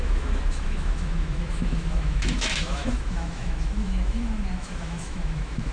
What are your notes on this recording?
soundmap nrw - social ambiences and topographic field recordings